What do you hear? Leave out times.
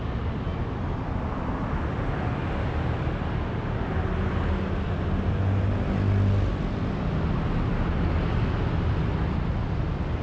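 Rush-hour road traffic passing close by: a stream of motorcycles and cars, a steady mix of engine noise and tyre rush.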